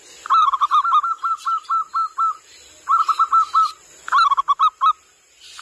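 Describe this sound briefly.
Zebra dove (local Indonesian perkutut) cooing.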